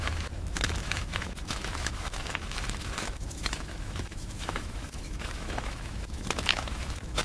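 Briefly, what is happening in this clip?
Hands crushing gritty BSN gym chalk and purple reformed chalk: a dense, irregular stream of dry crunches and crackles as the lumps break apart and the powder grinds between the palms.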